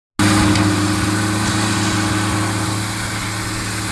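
Engine of a Unimog 404 S trial truck running steadily at low, even revs as it crawls through the section, easing off slightly toward the end.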